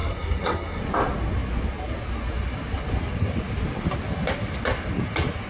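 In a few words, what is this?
hammer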